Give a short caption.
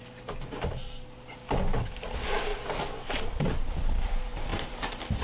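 Irregular wooden knocks and thumps as a slatted wooden crate is handled and set down on wood, over a faint steady hum.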